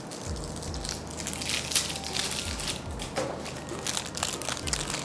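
Plastic chocolate-bar wrappers crinkling and crackling as they are handled and unwrapped by hand, with a few soft low thumps.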